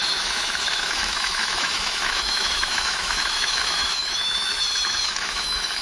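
Plastic toy army jeep pushed by hand along a rough concrete wall top: a steady mechanical whirring with a thin high whine that wavers in pitch, and small clicks as its wheels roll over the grit.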